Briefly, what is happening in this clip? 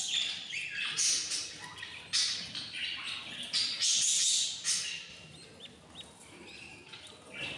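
Budgerigars chirping and squawking.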